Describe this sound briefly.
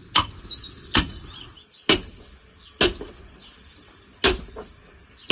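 A hatchet chopping down through the backbone of a hanging lamb carcass, splitting it in half.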